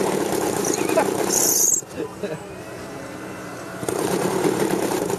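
Small methanol-fuelled glow engine of an RC model plane running at idle with the glow-plug igniter still attached. A brief loud hiss comes about one and a half seconds in, after which the engine sound drops quieter for about two seconds before coming back up.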